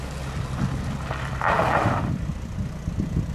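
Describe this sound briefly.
Toyota Corona Deluxe engine idling steadily while it warms up after a start.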